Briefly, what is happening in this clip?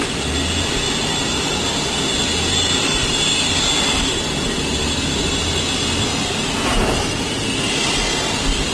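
Tiny motor and propeller of a 1.77 g homemade radio-controlled indoor micro plane whining steadily in flight, its pitch wavering a little as it circles.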